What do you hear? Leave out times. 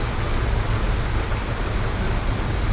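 Steady rain falling during a small thunderstorm, an even hiss with a few sharper drops, over a low steady rumble. Recorded through binaural microphones.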